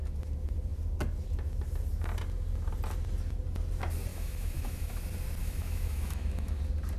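A door handle is turned with a sharp latch click at the start, followed by a few scattered creaks and knocks, over a steady low rumble.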